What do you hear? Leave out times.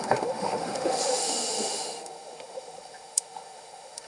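Scuba diver breathing through a regulator.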